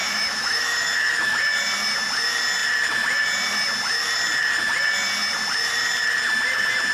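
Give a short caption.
UV flatbed printer running as it prints onto medals.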